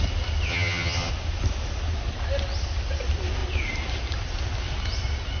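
A bird calling over and over, one short call about every second and a half, each sweeping up high then gliding down. A steady low rumble runs underneath.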